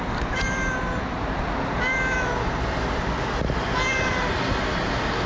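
Street cat meowing three times, short high-pitched meows that dip slightly at the end, over a steady background hiss, with a few sharp clicks.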